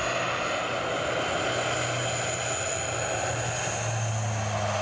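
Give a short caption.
Propeller engines of a military transport plane landing on grass.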